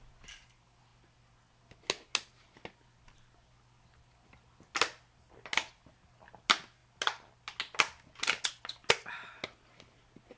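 A plastic water bottle being handled and drunk from while a tablet is taken: an irregular string of sharp plastic clicks and crackles, thickest in the middle of the stretch.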